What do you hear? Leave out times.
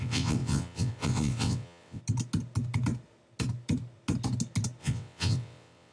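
Typing on a computer keyboard.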